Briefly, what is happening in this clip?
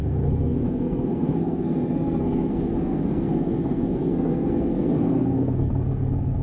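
Corsair V8 aircraft engine and propeller of an experimental Cessna 172 running at taxi power, heard from inside the cockpit.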